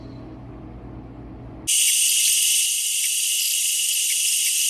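A low steady workshop hum, which cuts off abruptly about two seconds in. It gives way to a loud, steady, high-pitched hiss from a CNC router spindle engraving PVC sheet, with a few faint ticks.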